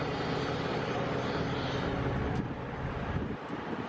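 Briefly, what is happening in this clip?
A large engine running at a steady pitch under a rushing noise.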